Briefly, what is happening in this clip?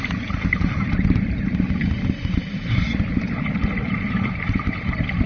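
Muffled underwater rumble heard through a camera underwater.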